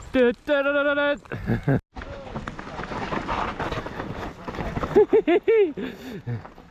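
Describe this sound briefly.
Mountain bike rolling fast down a rocky dirt trail: tyres crunching over dirt and stones, with the bike rattling over the bumps in an irregular clatter.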